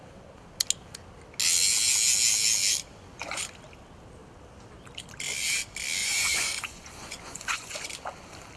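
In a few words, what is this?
fishing reel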